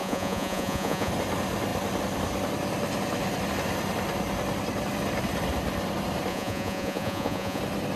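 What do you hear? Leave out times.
FiatAllis FA 200 crawler tractor's diesel engine running steadily while the machine pulls a disc harrow, heard from on board.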